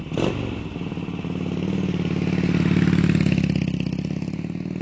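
Motorcycle engine running with a steady pulsing note, with a sharp knock about half a second in; it grows louder to a peak around three seconds in, then eases slightly.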